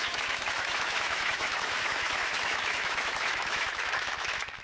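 Studio audience applauding, a dense steady clapping that dies away near the end.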